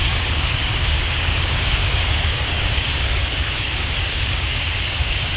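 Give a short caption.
Thousands of common starlings leaving their reedbed roost at dawn.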